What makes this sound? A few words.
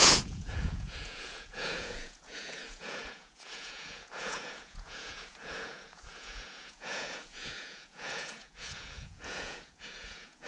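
breathing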